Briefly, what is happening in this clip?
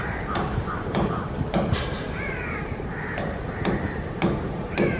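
Crows cawing again and again, short harsh calls over a low steady rumble.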